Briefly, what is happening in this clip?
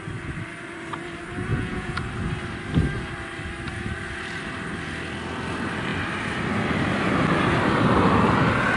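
DJI Mavic quadcopter drone flying, its propellers whining in several thin tones that drift up and down in pitch as the drone manoeuvres, over an irregular low rumble.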